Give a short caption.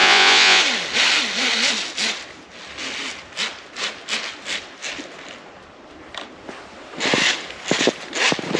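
RC snowmobile's electric motor and drivetrain whining with changing pitch as the throttle is worked.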